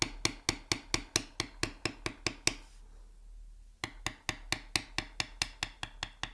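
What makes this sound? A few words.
leather beveler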